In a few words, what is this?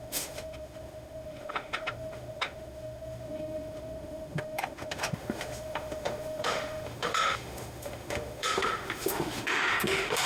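dishes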